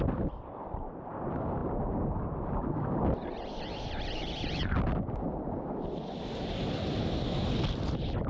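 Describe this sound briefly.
Loud rush of churning whitewater and wind buffeting a surfer's action-camera microphone while riding a wave.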